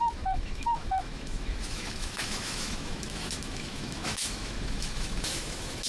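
Firewood crackling in an open fire grill, with a few sharp pops spread through.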